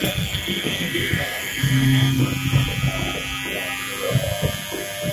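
Electric hair trimmer running with a steady motor buzz while trimming hair around the ear. A lower hum joins for about a second near the middle.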